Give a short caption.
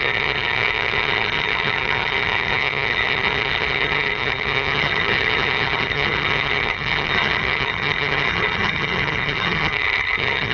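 Caged dirt kart's engine running, picked up on board, steady for the first part.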